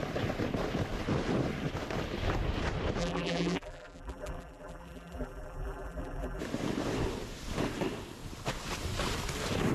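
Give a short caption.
Wind rushing over the microphone together with a snowboard scraping and chattering through chopped-up snow on a fast downhill run.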